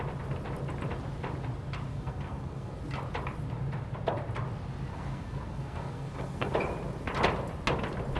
Heard this roller door rattling in the wind, while hunting sounds on my lunch break. Very windy in Fremantle today, so hard to get a recording not molested by it!
Recorded with Zoom h2n with windjammer, XY mode, with ATH-m40x headphones.
North Fremantle WA, Australia, 6 December 2017